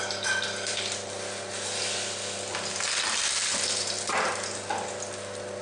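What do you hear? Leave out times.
Egg-soaked bread frying in oil in a frying pan, the sizzle swelling loud in several spells as it is turned and pressed, with tongs knocking against the pan a few times. A steady hum runs underneath.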